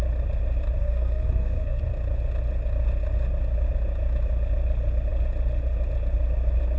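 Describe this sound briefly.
Piper Cherokee 140's four-cylinder Lycoming engine and propeller running steadily at low taxi power, heard from inside the cabin as a loud, even drone.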